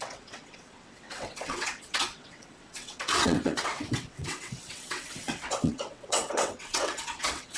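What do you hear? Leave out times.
Kittens playing with toys.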